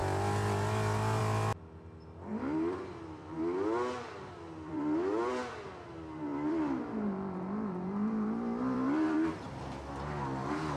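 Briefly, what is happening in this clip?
Suzuki GSF-400 inline-four motorcycle engine, swapped into a Kawasaki Mule side-by-side, running steadily under load as heard from inside the cab.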